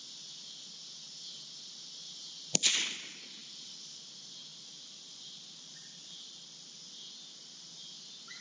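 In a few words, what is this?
rifle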